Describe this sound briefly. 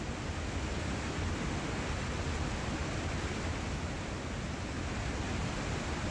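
Loud, steady rushing of a rain-swollen mountain stream, with a deep low rumble under the hiss of the water.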